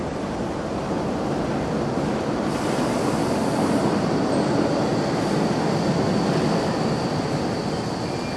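Subway platform ambience: the steady rumble of an approaching subway train, swelling a little in the middle, with a thin high whine from the rails that starts about two and a half seconds in.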